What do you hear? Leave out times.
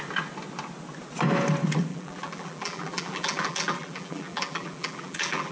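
Light metal clicks and taps.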